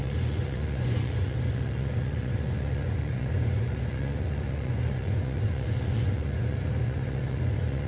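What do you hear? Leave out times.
Cessna 182 Skylane's piston engine and propeller running steadily in flight, heard from inside the cabin as an unchanging low drone.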